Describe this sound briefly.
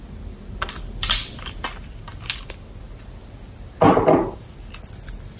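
Small clicks and taps of a glass nail-polish bottle and its cap being handled and screwed shut.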